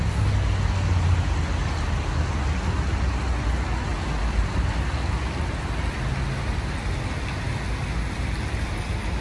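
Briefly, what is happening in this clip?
Steady outdoor ambience: a low rumble under an even hiss, with no distinct events.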